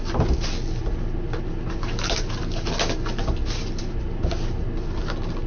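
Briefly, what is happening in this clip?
Hands unwrapping and opening a sealed trading-card box: irregular clicks, taps and crinkles of cardboard and plastic shrink-wrap being handled, over a low steady hum.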